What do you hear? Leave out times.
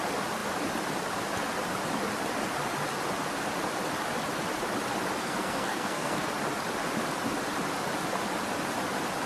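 Water stream running over rocks: a steady, unbroken rush of flowing water.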